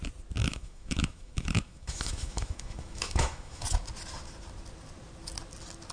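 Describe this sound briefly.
Hands handling a plastic Starbucks cold cup with its domed lid and straw.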